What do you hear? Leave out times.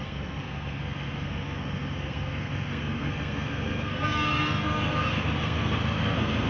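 Indian Railways DEMU diesel train running past: the power car's engine and wheels on the rails grow louder as it draws near.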